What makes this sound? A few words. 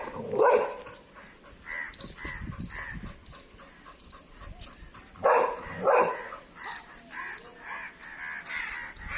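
dog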